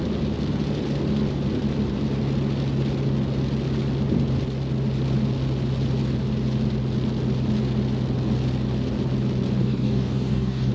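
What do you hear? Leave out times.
Ford Mustang driving on a wet road: a steady engine hum holding one pitch over the hiss of tyres on wet pavement and rain.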